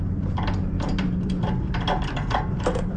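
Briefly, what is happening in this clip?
Irregular light metallic clicks and clinks of a spark plug socket and wrench being handled on a spark plug of a Kawasaki V-twin mower engine.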